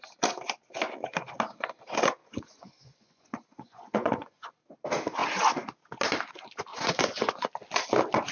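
Handling noise from cardboard card boxes knocked and slid on a table, then plastic shrink-wrap being torn and crinkled off a sealed box of trading cards, densest in the last few seconds.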